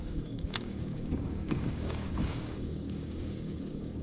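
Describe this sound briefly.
The fishing kayak's drive running underway, a low steady hum.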